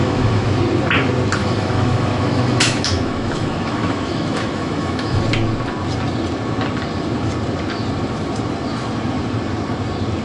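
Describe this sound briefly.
A few sharp clinks and knocks of kitchen utensils and containers being handled during food preparation.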